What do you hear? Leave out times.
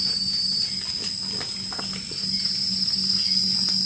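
Insects calling: a steady high-pitched trill.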